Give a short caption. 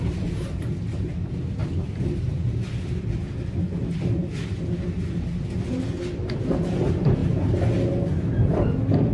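Rumble of a 415-series electric train's wheels on the rails heard from inside the driving cab.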